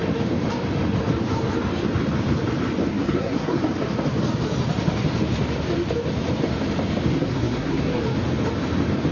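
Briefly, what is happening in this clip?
Coal hopper cars of a BNSF coal train rolling past close by: a steady rumble of steel wheels on rail with clickety-clack over the joints.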